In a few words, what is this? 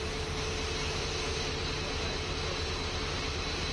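diesel locomotive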